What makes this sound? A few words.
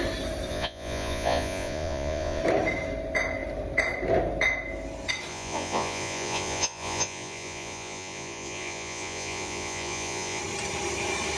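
metal tapping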